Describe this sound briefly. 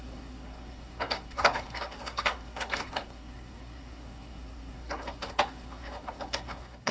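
Scattered metal clicks and small knocks of bolts, nuts and hand tools being handled while a car's front wing is bolted on.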